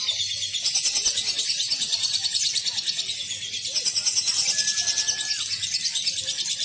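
Lovebirds chattering in long, rapid, high-pitched trills, several overlapping without a break.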